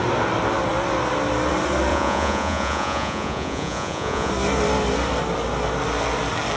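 A pack of winged race cars running hard on a dirt oval, several engines at once, their pitch rising and falling as they go round the track.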